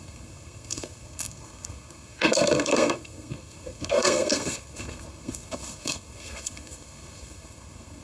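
Makeup items being handled: two short bursts of rustling and scraping about two and a half and four seconds in, with a few light clicks around them.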